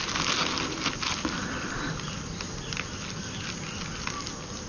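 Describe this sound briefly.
Dry leaves and bark fibres crinkling and crackling as they are crumpled and worked by hand into a tinder bundle.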